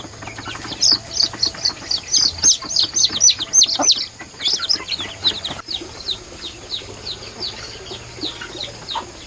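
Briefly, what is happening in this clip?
Chickens calling: a dense run of quick, high peeps one after another.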